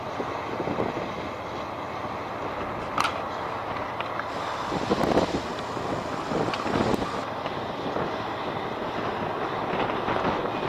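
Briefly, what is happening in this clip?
Twin diesel engines of a Caterpillar 627B wheel tractor-scraper running hard under load, a loud steady din with occasional sharp clanks from the machine. It starts after a brief gap.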